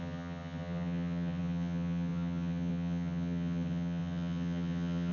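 Twin piston engines of a Cessna 310 droning steadily at climb power, heard inside the cockpit.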